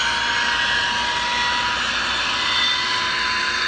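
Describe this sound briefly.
HO-scale DCC-equipped diesel locomotive running on straight DC from a vintage transformer power pack, its small motor and gears giving a steady high whine as it rolls around the track.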